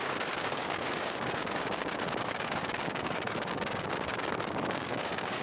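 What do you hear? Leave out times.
Wind buffeting the microphone of a camera on a motorcycle riding at road speed: a steady, crackling rush of noise that covers any engine sound.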